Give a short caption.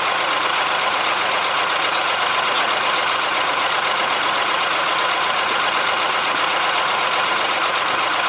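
Rubber-tracked tractor's diesel engine running at a steady speed while the tractor stands still, with no change in pitch or load.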